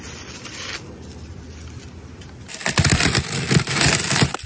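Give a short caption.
Thin ice cracking and crunching under footsteps.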